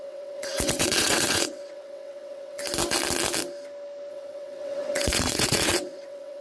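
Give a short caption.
MIG welder laying a row of short tack-weld dabs on thin sheet steel.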